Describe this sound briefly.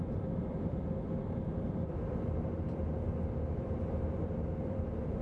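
Steady cabin noise of an Airbus A320 airliner in cruise: engine and airflow rumble with a constant hum running through it.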